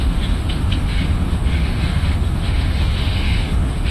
Bird calls, Frogs chirping, in the park
Da’an District, Taipei City, Taiwan, 28 June